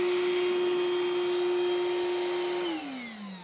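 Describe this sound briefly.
Ryobi cordless wet/dry vacuum motor spinning up to a steady high whine with a rush of air through the hose as the nozzle works over a doormat.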